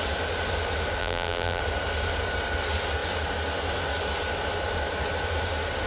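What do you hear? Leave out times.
Diesel locomotives idling in a rail yard: a steady drone with a constant high-pitched whine over it.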